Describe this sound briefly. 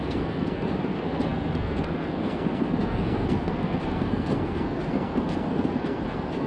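Wagon loaded with seashells being pulled over sand: a steady rattling clatter of shells jingling against one another in the wagon.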